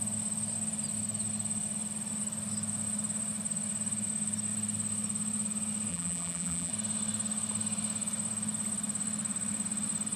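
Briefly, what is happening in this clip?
Tractor engine and SIP disc mowers running together: a steady drone with many high whining tones over a low hum.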